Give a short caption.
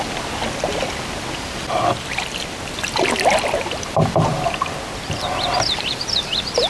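Canoe paddle strokes in calm water: the wooden blade dipping and pulling.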